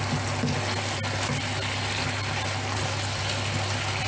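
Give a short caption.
Chicken pieces sizzling in a frying pan over a steady low hum, while a wooden spatula stirs them, knocking and scraping against the pan in short irregular clacks.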